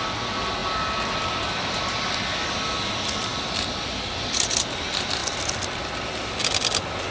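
Jet engines of an Airbus A321neo taxiing at low power, a steady rumble with a faint whine that fades in the first couple of seconds. Two short bursts of rapid clicks sound over it, about two-thirds of the way in and near the end.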